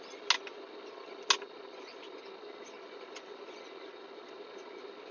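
Makeup bottles and cases being handled and wiped clean: two sharp clicks about half a second and one and a half seconds in as containers are knocked or set down, then a few fainter ticks, over a steady low hum.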